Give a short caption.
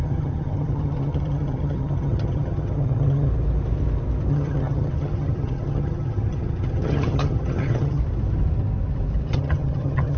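Semi truck's diesel engine and road noise heard inside the cab while driving, a steady low rumble.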